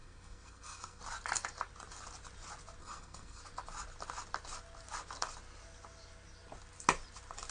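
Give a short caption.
Hands rubbing and scraping at a pedestal fan's plastic blade and hub on the motor shaft.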